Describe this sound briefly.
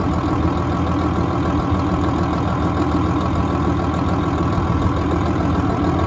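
Tractor's diesel engine idling steadily, with its engine-driven cooling fan turning.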